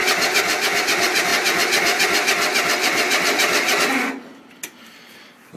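Electric starter cranking a cold Briggs & Stratton 12 hp single-cylinder lawn tractor engine, an even chugging rhythm of several beats a second, without the engine catching. The cranking stops suddenly about four seconds in.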